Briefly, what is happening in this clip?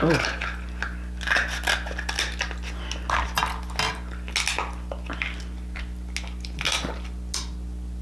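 Scissors snipping and cracking through king crab leg shell, an irregular run of sharp clicks and crunches, with the blades now and then knocking against a plate.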